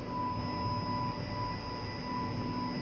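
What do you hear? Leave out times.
F586HC high-speed edge banding machine running with panels feeding through.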